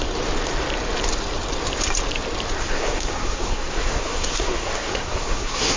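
Wind buffeting a GoPro microphone on a moving bicycle: a loud, fluttering rush with deep rumble, with a few sharp clicks and rattles from the bike along the way.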